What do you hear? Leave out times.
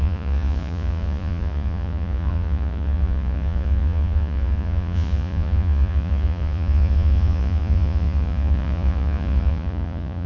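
Steady low rumble of outdoor background noise with a light hiss over it, rising and falling a little in level.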